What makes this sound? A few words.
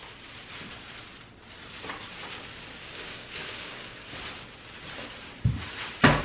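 rustling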